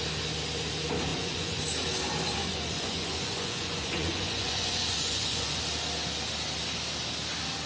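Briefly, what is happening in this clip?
Holytek PUR profile-wrapping machine running: a steady mechanical hum.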